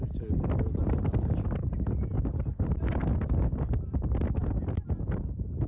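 Wind buffeting a phone's microphone: a loud, gusting low rumble.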